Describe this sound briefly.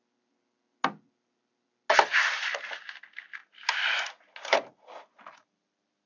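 Small magnetic balls clicking and snapping together as ball-built walls are set in place.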